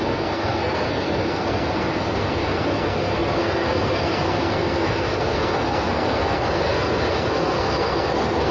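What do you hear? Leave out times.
Diesel shunting locomotive running as it hauls a string of freight wagons, the wagons clattering over the rail joints, with a steady engine hum.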